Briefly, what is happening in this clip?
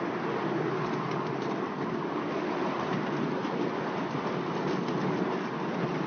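Miniature railway train running along its track, heard from a passenger car: a steady rumble of wheels on rail.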